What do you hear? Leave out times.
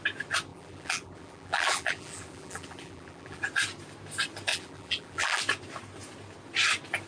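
Handheld paper-edge distresser scraping along the edge of patterned paper in short, irregular scratchy strokes, roughening the edge to a worn, frayed look.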